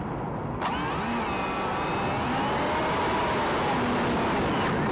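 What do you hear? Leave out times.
Small brushless motor (T-Motor F60 2550kV) and propeller of an FPV flying wing, heard through its onboard camera with rushing wind, the motor's pitch rising and falling with throttle.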